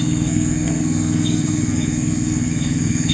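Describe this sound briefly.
A steady low mechanical hum, like a small engine running, under a continuous high insect drone with short repeated chirps.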